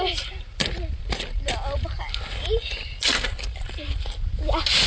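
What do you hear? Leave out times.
Several scraping, crunching strokes of a shovel blade digging into loose dry soil, over a steady low wind rumble, with children's voices here and there.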